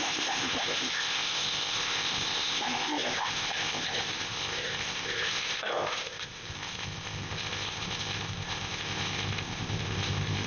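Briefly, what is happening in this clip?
Bean sprouts and egg sizzling as they are stir-fried in a hot wok, turned with a metal spatula.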